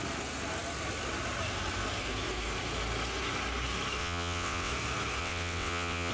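Engines running in road traffic: a tractor pulling a loaded trolley drives past while a motorcycle idles. The low rumble grows a little louder in the middle as the tractor goes by.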